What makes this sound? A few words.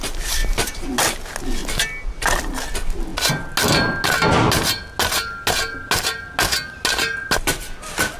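impacts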